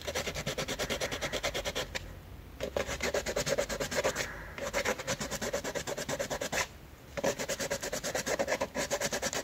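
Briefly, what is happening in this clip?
Hand sanding of a Wahl Sterling 2 Plus trimmer's white housing with a sheet of sandpaper: rasping back-and-forth strokes.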